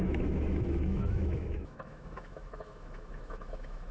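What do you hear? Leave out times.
Car driving noise.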